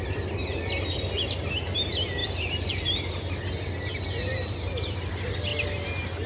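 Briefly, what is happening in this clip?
Many birds chirping and singing at once in a steady rural chorus, with occasional lower calls among the chirps and a steady low hum underneath.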